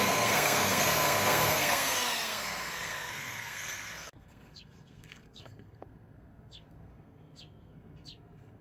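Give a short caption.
Electric drill boring a hole through the steel tang of a knife blade.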